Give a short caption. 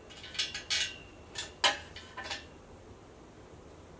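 Bolts being driven by hand into a metal desk frame's corner joint: a series of small metallic clicks and ticks from the tool and hardware.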